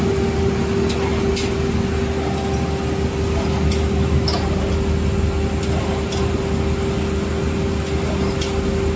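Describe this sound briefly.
Textile machinery feeding billiard felt over its rollers, running with a steady hum and a constant mid-pitched tone, with a few faint ticks.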